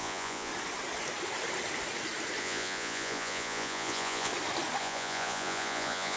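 A stream flowing steadily, an even, unbroken sound of running water.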